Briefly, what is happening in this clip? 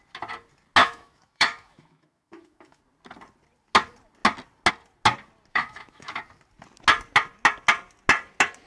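Metal milk churns of a carbide-shooting rig being struck again and again, each blow sharp and ringing.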